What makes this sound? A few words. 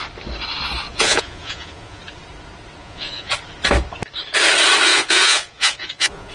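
foam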